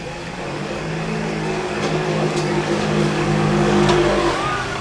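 A motor vehicle's engine running past on the street, with a steady low hum that builds to its loudest about four seconds in and then fades.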